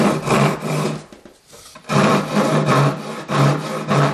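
Hand saw cutting into a spruce board in rhythmic back-and-forth strokes, about two a second, with a short pause a little over a second in: sawing the shoulders of the shelf's side pieces.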